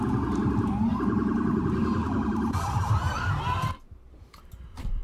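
Police vehicle sirens wailing in a street, with a gliding rise in pitch about a second in. The sound cuts off suddenly about three and a half seconds in.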